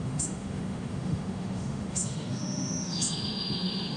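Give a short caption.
Small birds chirping.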